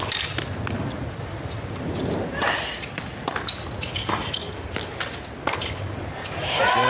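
Tennis rally on a hard court: a serve, then the ball struck back and forth by rackets and bouncing, in sharp pops spaced roughly half a second to a second apart. About six seconds in, a loud crowd reaction with voices falling in pitch breaks out and turns into applause.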